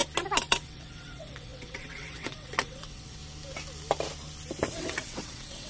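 Metal spatula clinking and scraping against a metal kadai while food is stirred: a quick cluster of sharp clinks just after the start, then scattered single knocks as the pan is handled and set down.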